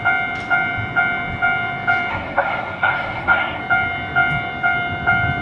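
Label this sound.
crossing bell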